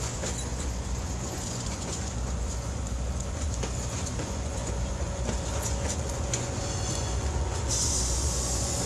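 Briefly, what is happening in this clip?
Passenger rail cars rolling past, steel wheels rumbling and clicking over the rail joints.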